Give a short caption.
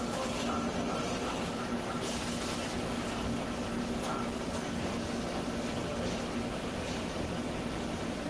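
Brother TC-22B CNC drilling and tapping center running with a steady mechanical whir and hum, broken by four short hissing bursts.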